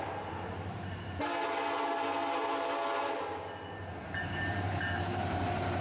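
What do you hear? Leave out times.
Diesel locomotive air horn blowing a series of blasts.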